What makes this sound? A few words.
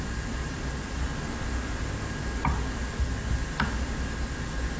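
computer mouse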